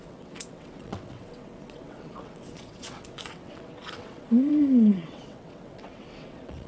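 A person chewing a bite of crisp fried pizza crust, with scattered small crunches. About four and a half seconds in comes a short hummed "mmm" that rises and falls in pitch, the loudest sound.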